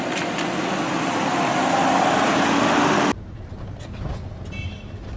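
Police SUV driving by on a wet road, engine and tyre hiss growing louder, then cutting off suddenly about three seconds in to a quieter, low engine and road rumble inside the car's cabin.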